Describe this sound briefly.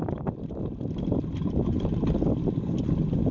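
Loud, gusting wind buffeting the microphone aboard a Bauer 10 sailing dinghy under way, with water rushing along the hull.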